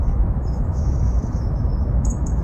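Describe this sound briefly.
Wind buffeting the phone's microphone, a steady low rumble, with high, thin bird chirps coming and going over it several times.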